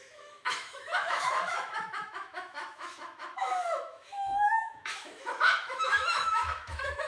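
A group of girls and women laughing and exclaiming excitedly, breaking out about half a second in after a brief hush.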